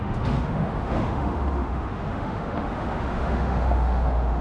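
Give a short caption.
City street traffic: cars passing with a steady noise of tyres and engines that swells as vehicles go by.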